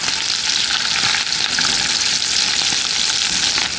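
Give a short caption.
Meat frying in hot fat in a skillet.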